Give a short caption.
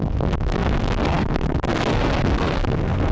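Motorboat running underway: a steady, loud engine drone mixed with rushing water, with wind buffeting the microphone.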